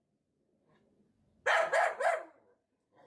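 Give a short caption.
A golden retriever–collie mix dog barking at an unfamiliar object, a zucchini.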